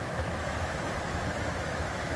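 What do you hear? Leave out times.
A mountain stream rushing over mossy boulders, a steady even rush of water.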